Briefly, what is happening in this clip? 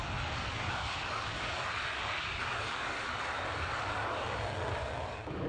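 F-16 fighter jet's engine in afterburner on the takeoff roll: a loud, steady rush of jet noise.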